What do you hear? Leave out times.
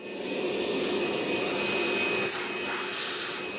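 A DeWalt vacuum running with a steady whine, sucking metal shavings out of a drilled-out bolt hole.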